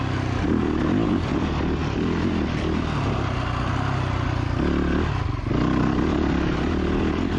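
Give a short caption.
Dirt bike engine running under load, its pitch rising and falling with the throttle, with a few short dips along the way.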